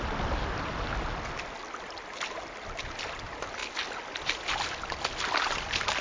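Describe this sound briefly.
Shallow, silty river water flowing and rippling over a sandy bed close to the microphone.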